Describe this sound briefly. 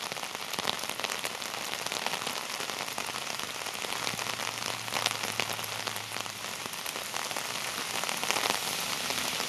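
Heavy rain falling steadily, with many sharp individual drop hits close to the microphone.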